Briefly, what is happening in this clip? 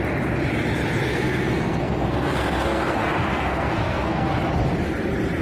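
Highway traffic passing under the footbridge: a continuous rush of tyres and engines that swells and eases as vehicles go by, trucks among them.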